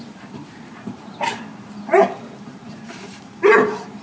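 A Boxador (boxer–Labrador mix) dog giving three short single barks, the loudest about three-quarters of the way through. These are play barks at a doormat it is battling.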